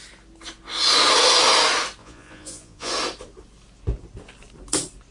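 A person blowing up a round latex balloon by mouth: one long, hard breath into the balloon about half a second in, then a shorter one around two and a half seconds in, followed by a brief thump.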